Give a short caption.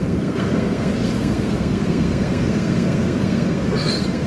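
Running noise of a diesel sightseeing railcar heard from inside the carriage: a steady low rumble of engine and wheels on the track.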